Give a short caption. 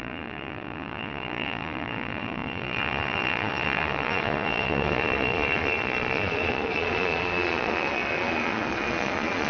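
Four turbofan engines of a Boeing C-17A Globemaster III climbing out after takeoff.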